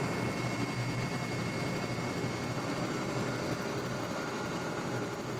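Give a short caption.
Four-ball extreme-pressure lubricant tester running: its top steel ball spins at about 1800 rpm against three clamped steel balls under heavy load in a competitor's chainsaw bar oil, giving a steady, loud mechanical noise.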